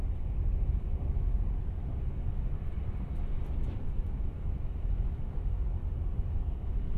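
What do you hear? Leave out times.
Running noise of a Kintetsu 26000 series Sakura Liner electric limited express, heard inside the passenger cabin: a steady low rumble of wheels on rail.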